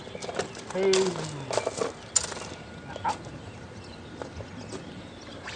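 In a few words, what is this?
horse hooves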